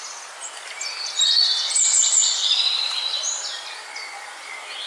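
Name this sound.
bird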